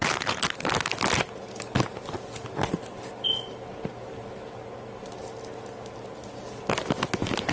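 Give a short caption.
Hands handling hair bundles and their packaging: on-and-off bursts of rustling and crinkling with a few sharp clicks.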